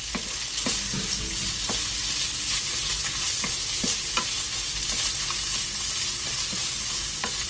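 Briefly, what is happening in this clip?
Fried rice sizzling steadily in a nonstick frying pan as it is stir-fried until cooked, a wooden spatula stirring and scraping it, with scattered light knocks of the spatula against the pan.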